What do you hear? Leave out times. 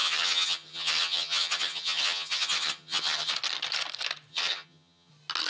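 Broken slate pencil pieces clattering and clinking as a hand rummages through them in a plastic box, in stretches with short pauses.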